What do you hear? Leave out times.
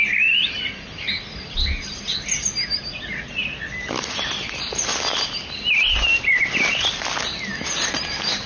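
Small birds chirping and calling again and again, short quick notes with pauses between.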